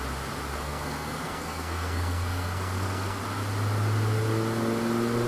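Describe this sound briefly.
Car engine at full throttle on a rolling-road dynamometer during a power sweep.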